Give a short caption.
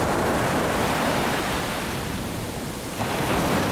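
Ocean surf.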